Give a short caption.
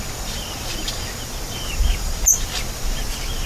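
Outdoor rural ambience with faint, scattered bird chirps.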